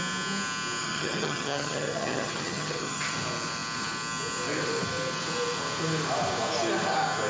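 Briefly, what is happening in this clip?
Electric hair clipper running steadily with a high motor whine as it cuts along the beard line.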